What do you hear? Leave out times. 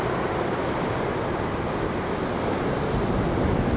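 Shorebreak surf breaking and washing on the beach in a continuous wash of noise, with wind buffeting the microphone and a deep rumble underneath.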